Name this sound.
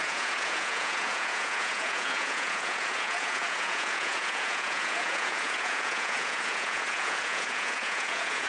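applause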